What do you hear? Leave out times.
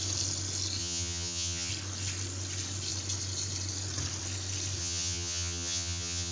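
Cold tap water running steadily into a metal colander of boiled penne in a stainless-steel sink, splashing as a hand stirs the pasta to rinse it after straining. A steady low hum sits underneath.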